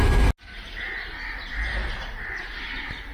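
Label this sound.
birds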